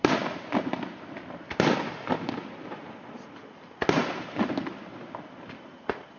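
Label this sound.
fireworks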